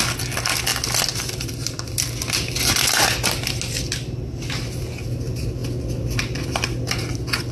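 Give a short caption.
Hands tearing open and crinkling the foil wrapper of a 2020 Prizm football card pack.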